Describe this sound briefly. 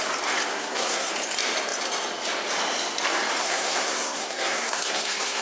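Scallops being shucked by hand at speed: a dense, continuous clatter and clicking of shells and the shucking knife.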